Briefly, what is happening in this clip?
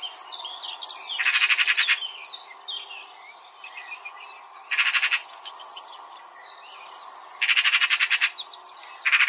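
Birds chirping and calling in a steady chorus.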